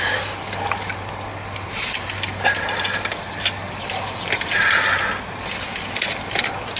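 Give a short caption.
Irregular metal clicks and clinks of a pipe wrench gripping and being reset on the steel shaft of a helical earth anchor as it is turned into the ground by hand.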